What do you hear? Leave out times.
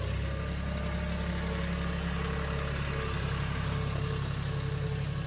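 John Deere 5050D tractor's three-cylinder diesel engine running steadily under load as it pulls a loaded tipping trailer. The engine surges briefly.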